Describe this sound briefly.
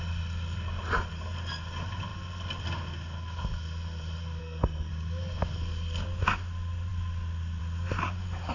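Komatsu PC210 hydraulic excavator's diesel engine running steadily under work, with scattered knocks and clanks from the machine.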